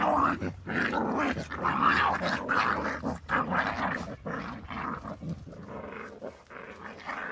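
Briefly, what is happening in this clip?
Puppies play-fighting with an adult dog, growling in a rapid string of short growls with occasional barks.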